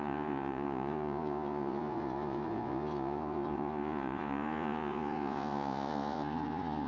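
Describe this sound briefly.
Compact tractor's engine running steadily while the tractor drives.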